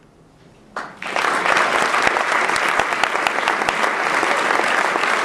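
Audience applauding: after about a second of quiet, scattered first claps break out and swell within half a second into steady, dense clapping.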